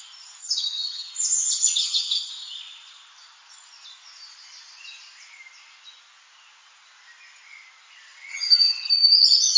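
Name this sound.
bird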